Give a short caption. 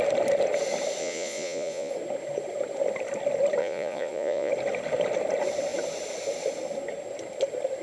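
Scuba diver breathing through a regulator underwater.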